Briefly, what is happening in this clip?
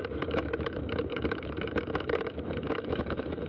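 Mountain bike rolling downhill at speed on a gravel road and dirt trail, picked up by an action camera's built-in microphone: a steady rush of riding noise with frequent clicks and rattles from the bike over the rough surface. It starts off quieter and choppy.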